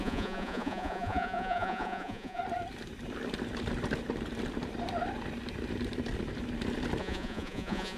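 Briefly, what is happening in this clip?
Mountain bike descending a rocky trail at speed: a continuous rumble and rattle of tyres and bike over rock.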